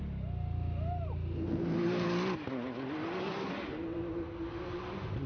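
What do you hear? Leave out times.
Polaris RZR side-by-side engine revving hard on a snowy hill climb, its pitch wavering up and down as the tires spin and grab, with bursts of hiss from the spinning tires.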